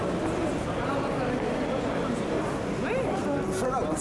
Centre, Ottignies-Louvain-la-Neuve, Belgique - City ambience
Crossing the city between the two main squares.
Ottignies-Louvain-la-Neuve, Belgium